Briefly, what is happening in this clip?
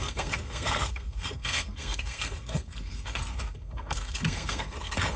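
Someone eating a barbecue pulled pork sandwich.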